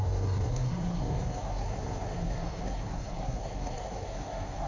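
A few scattered computer mouse clicks over a low hum.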